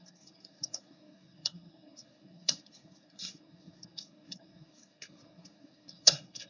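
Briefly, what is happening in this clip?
Plastic clicks and snaps as the keyboard of an HP 6530b laptop is unlatched and pried out of its frame.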